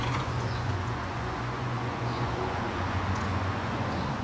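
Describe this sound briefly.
Road traffic noise.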